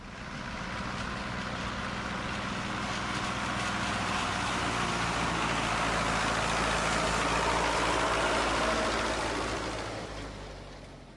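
Quad bike engine running hard as it drives through a deep muddy puddle, with water splashing and spraying. The sound swells, is loudest late on, then fades away near the end.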